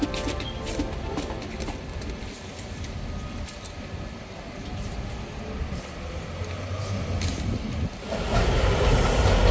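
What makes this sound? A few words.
train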